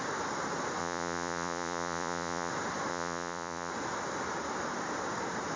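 Mountain stream rushing over rocks: a loud, steady wash of water noise.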